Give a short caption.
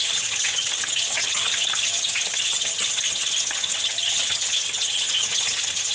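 Small whole fish sizzling and crackling in hot oil in a metal pan, a dense spitting hiss that starts abruptly.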